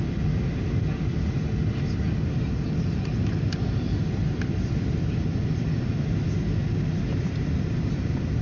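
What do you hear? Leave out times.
Steady low rumble of a Ryanair Boeing 737 in flight, heard inside the cabin from a window seat over the wing: engine noise and airflow at an even level throughout.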